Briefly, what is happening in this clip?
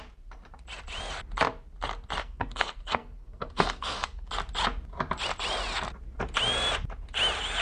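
Cordless Milwaukee Fuel power tool running intake-manifold bolts in a string of short bursts, each a whine that rises and falls in pitch, with clicks between.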